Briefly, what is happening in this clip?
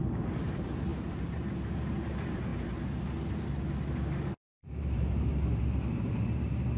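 Engines of a passenger speed-boat ferry running steadily at cruising speed.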